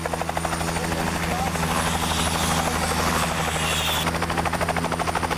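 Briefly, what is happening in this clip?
Bell 505 Jet Ranger X helicopter hovering low: the steady beat of its two-bladed main rotor over the high whine of its single turboshaft engine.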